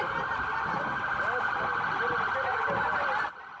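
Police patrol car sirens wailing with a fast warble, cutting off suddenly about three and a half seconds in. They signal approaching police patrols.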